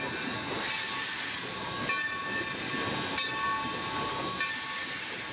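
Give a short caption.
Cab sound of a Mikado (2-8-2) steam locomotive rolling slowly.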